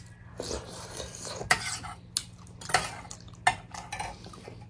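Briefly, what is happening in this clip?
Close-miked eating sounds: a person chewing soft millet dhido, with scattered short clicks and clinks of a spoon and fingers against a metal bowl and plate.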